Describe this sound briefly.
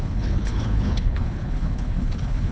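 Cabin sound of a turbocharged C5 Corvette's V8 idling low and steady as the car creeps forward.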